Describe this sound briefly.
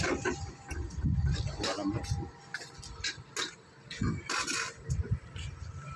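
Sharp metal clicks and knocks of steel rebar being handled.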